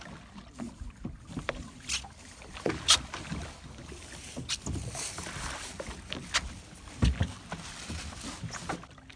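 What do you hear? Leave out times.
Deck sounds of a small fishing boat drifting at sea: water splashing against the hull, with scattered sharp knocks and clicks.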